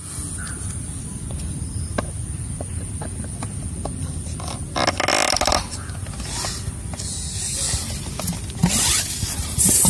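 A 2-litre plastic bottle being pumped full of air through a hose and valve: a faint steady hiss, one loud short rush of noise about five seconds in, and scrapes and crinkles of the plastic bottle being handled near the end.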